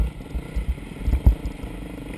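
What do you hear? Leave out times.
Off-road vehicle engine running steadily on a rough trail.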